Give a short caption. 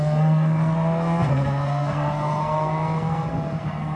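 Ford Focus WRC rally car driving past at speed. Its engine note swells in, holds loud.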